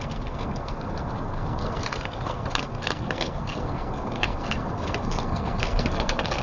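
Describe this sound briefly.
Several raccoons chewing and crunching scattered bits of food, a dense run of irregular crunches and clicks over a steady low background rumble.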